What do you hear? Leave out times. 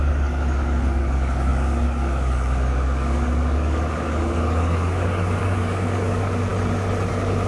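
Diesel engine of heavy earthmoving machinery running steadily with a deep hum.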